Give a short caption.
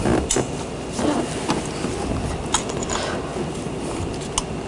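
Sharp metallic clicks and clinks from hand tools on the water pump pulley bolts as they are tightened.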